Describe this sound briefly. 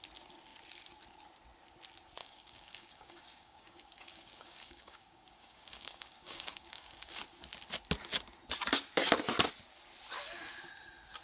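Thick textured slime being squeezed, stretched and torn apart by hand, giving irregular crackles, pops and tearing sounds.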